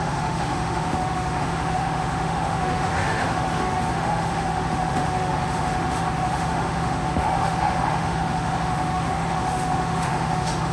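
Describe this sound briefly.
An engine or motor running steadily with a constant hum.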